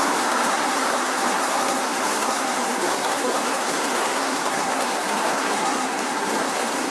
Pleasant St, Ithaca, NY, USA - Light hail
Light hail recorded on a back porch which ceases roughly 40-60 seconds in. Distant traffic ambience throughout.
Recorded with a Sennheiser ME 66